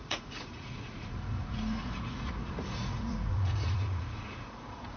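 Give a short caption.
Thick pages of a hardback Leuchtturm1917 sketchbook being turned and smoothed flat by hand: soft paper rustles.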